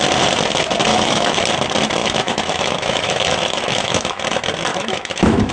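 Large bonfire burning on a boat: a dense, steady crackle of many small sharp pops that slowly thins out, with one louder bang about five seconds in.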